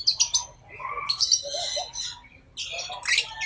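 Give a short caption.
Peach-faced lovebirds calling.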